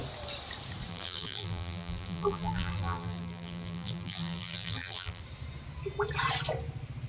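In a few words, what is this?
water pouring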